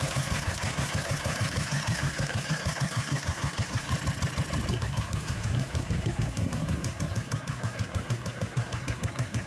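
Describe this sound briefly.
Wolseley WD2 single-cylinder air-cooled stationary engine running steadily with an even firing beat, belt-driving a small water pump; the beat slowly grows fainter.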